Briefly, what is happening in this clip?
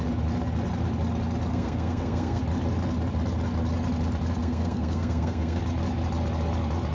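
Drag race car's engine idling loudly and steadily at one pitch, with no revving.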